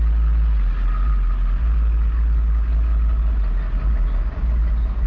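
Vehicle engines in slow-moving traffic, heard from inside a car as a loud, steady low rumble that dips briefly a couple of times.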